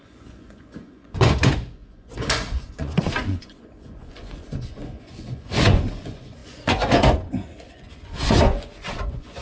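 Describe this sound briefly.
A series of irregular thunks and metallic clunks as the sheet-metal blower housing inside an air handler cabinet is handled and shifted.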